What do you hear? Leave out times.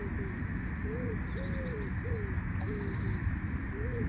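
A pigeon cooing in repeated phrases of about five low notes each, with a small songbird chirping faintly in between, over a steady outdoor hiss.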